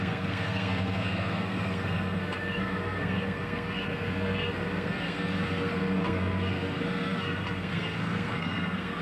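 Kubota DC-70 Plus crawler combine harvester's diesel engine running steadily as the machine manoeuvres. From about two seconds in, a high reverse-alarm beep repeats about twice a second, the sign that it is backing up.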